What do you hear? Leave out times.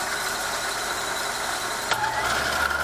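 Horizontal metal-cutting band saw driven by a 95-volt DC treadmill motor, running through a long cut in metal.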